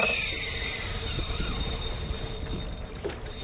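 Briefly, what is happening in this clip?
Spinning reel's drag buzzing as a hooked barracuda pulls line off: a few short spurts.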